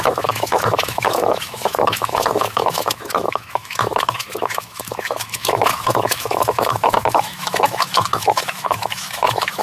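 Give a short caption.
Stone roller of a South Indian grinding stone (ammi kal) worked back and forth over the stone slab, crushing wet kitchen peels into a paste: continuous gritty scraping and crunching with many small knocks of stone on stone.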